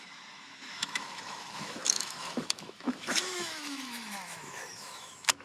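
A fishing cast: a sharp click, then the reel's spool whining as line pays out, the whine falling steadily in pitch for about a second and a half as the spool slows. Several other sharp clicks of the reel and tackle come before and after.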